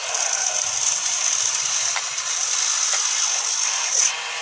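RC excavator's electric gear motors running with a rattling, ratchet-like grind as the boom and bucket lower into the dirt. A high whine sets in about half a second in and cuts off suddenly near the end.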